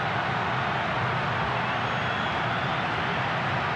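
Steady stadium crowd noise: the many voices of a large football crowd blending into an even din.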